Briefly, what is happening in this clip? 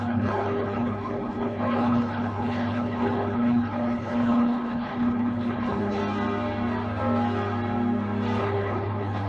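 Full peal of six swinging bronze church bells tuned G#, B, D#, F#, G# and E, the oldest cast by Jakob Mathis Rageth in 1781. Strikes overlap densely and continuously over the steady deep hum of the largest bell.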